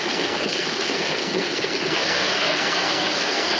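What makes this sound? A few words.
rain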